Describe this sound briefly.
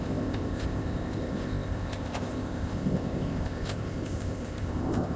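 Scania R450 truck's 13-litre six-cylinder diesel idling with a steady low rumble, with a few sharp irregular clicks over it.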